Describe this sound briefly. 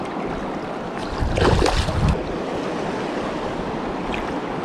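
Shallow, stony river running over its bed: a steady rush of moving water, with wind on the microphone.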